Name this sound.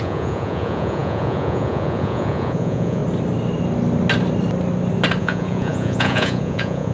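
cookware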